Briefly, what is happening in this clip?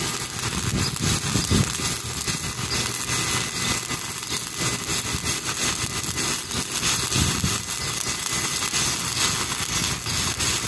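Stick welding arc crackling and hissing steadily as the electrode burns along the weld.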